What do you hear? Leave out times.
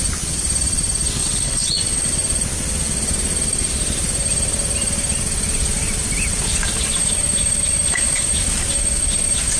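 Steady high-pitched insect drone with a faint pulsing, over a low rumble.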